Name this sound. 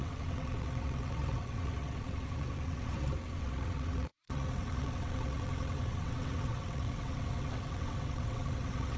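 engine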